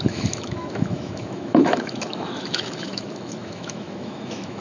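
Hands working small fruit in a plastic basin of water, with light sloshing and drips and small scattered clicks; one sharp tap just under two seconds in is the loudest sound.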